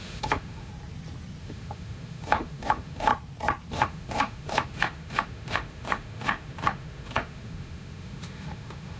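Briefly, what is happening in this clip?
Kitchen knife chopping tomato and cucumber on a wooden cutting board.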